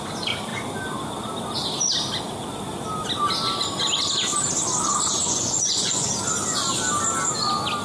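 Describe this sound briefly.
Birds chirping and calling: many quick high notes and short falling whistles, over a steady background hiss.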